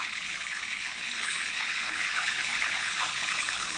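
Boiled chicken pieces deep-frying in a pan of hot oil: a steady sizzle with fine crackling.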